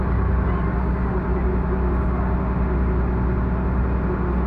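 Engine of a kempang, a small wooden passenger boat, running steadily with an even low drone.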